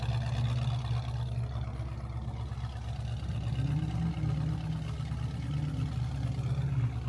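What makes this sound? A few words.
car engine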